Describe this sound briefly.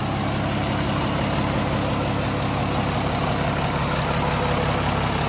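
Mercedes-Benz inline diesel engine of a freshly overhauled 250 kVA generator set starting.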